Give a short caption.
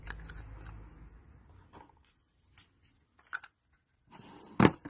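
Small plastic toys being handled: light clicks and rustles of miniature food boxes going into a small plastic toy shopping basket.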